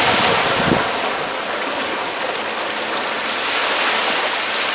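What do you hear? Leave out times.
Small waves washing up onto a sandy beach.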